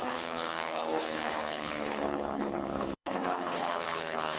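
Piston engine and propeller of a single-engine aerobatic plane flying overhead, a steady drone that slowly falls in pitch. The sound cuts out for a split second about three seconds in.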